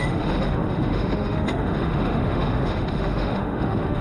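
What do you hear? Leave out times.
Steady rush of wind buffeting the microphone of a camera riding along on a moving bicycle.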